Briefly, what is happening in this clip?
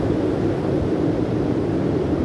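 Steady rushing noise of wind on the microphone mixed with breaking sea surf, unchanging throughout.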